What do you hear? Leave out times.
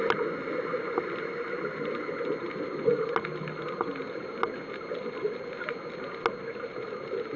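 A scuba diver's breathing through the regulator, heard underwater.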